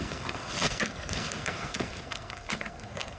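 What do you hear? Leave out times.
A plastic trail camera strapped to a tree being handled, its case clicking sharply a dozen or so times at uneven intervals as it is worked open.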